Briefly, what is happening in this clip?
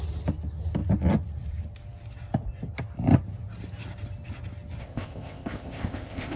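A hand screwdriver driving brass bolts through a rubber pond liner into an Aquascape 1000 skimmer faceplate: scattered clicks and taps of the tool and bolts, with the liner rubbing, over a steady low rumble.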